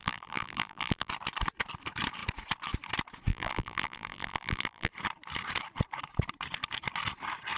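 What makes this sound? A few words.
camera handling noise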